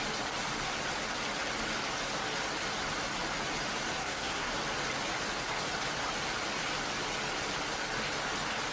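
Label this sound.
rain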